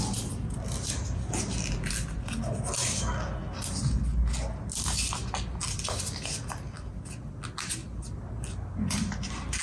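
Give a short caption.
A paper dollar bill being folded and creased by hand: irregular crinkles and short crackles of the stiff banknote paper, with a few sharper ones.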